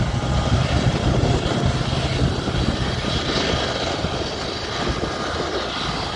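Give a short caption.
Several BNSF diesel-electric locomotives pulling a heavy freight train, a steady low engine drone that slowly fades as the lead units draw away.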